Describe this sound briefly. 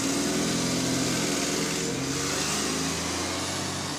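Alexander Dennis Enviro400 double-decker bus engine idling with its hydraulic cooling fan whirring; the fan cuts out.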